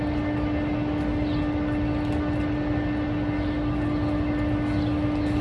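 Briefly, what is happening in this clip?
Steady mechanical hum holding one unchanging pitch over a low rumble, with a few faint light clicks.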